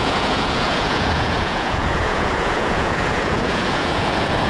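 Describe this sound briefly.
Ocean surf breaking and washing up a sandy beach in a steady rush, with wind on the microphone.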